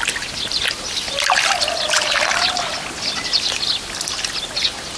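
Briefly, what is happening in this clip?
Hands splashing and squelching through shallow muddy water.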